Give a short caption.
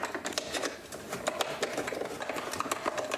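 A hand screwdriver backing small screws out of the metal back of an old car gauge cluster: a long, fast run of small clicks and metal scraping.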